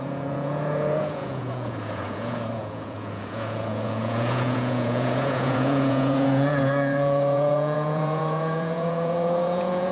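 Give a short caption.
Suzuki Swift hatchback's four-cylinder engine revving hard through a tight cone slalom, its pitch climbing with each burst of throttle and dropping on the lifts and gear changes.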